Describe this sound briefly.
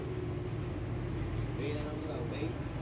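A motor vehicle engine running steadily nearby.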